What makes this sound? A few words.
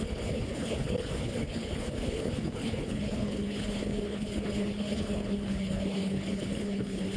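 jet ski engine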